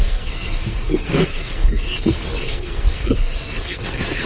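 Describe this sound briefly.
Birds chirping and singing, with many short high chirps.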